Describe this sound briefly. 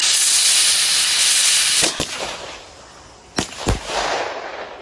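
A 19-shot Predator firework cake being set off.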